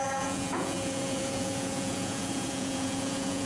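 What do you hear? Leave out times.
CNC stone-carving machine's spindle running, its small carving bit grinding a white stone statue under water coolant: a steady hum with a rough grinding hiss.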